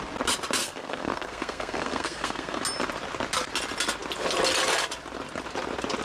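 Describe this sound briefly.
Rain pattering with scattered ticks and crackles.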